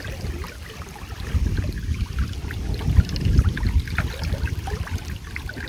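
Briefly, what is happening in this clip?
Shallow river water running and trickling, with wind rumbling on the microphone.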